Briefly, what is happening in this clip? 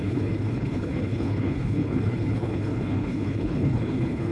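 Steady, loud cabin noise of a Boeing 737-800 on approach, heard from a window seat beside the wing: the CFM56-7B engine's drone with a deep hum under the rush of air.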